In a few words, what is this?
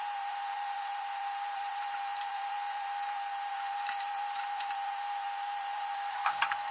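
small parts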